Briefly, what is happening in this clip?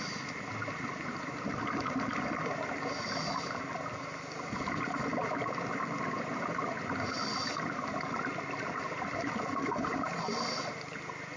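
Scuba diver breathing through a regulator underwater.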